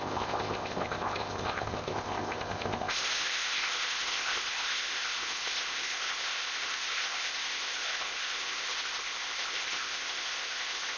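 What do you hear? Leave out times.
Thermal spring water running over rock, first as a steady hiss.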